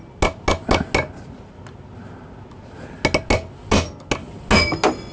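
Hammer blows on a cold chisel, cutting the handle off a metal tablespoon held in a bench vise to make a spoon fishing lure. About ten sharp metal-on-metal strikes come in two runs about two seconds apart, and the last strikes leave a high ringing.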